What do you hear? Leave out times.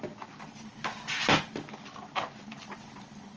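Cardboard and plastic DVD box-set packaging being handled: scattered clicks, taps and sliding rubs as the disc trays are folded shut and the box and booklet are moved.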